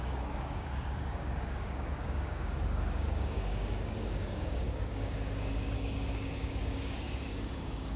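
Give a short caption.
Emergency-vehicle siren: a slow wail falling and rising in pitch.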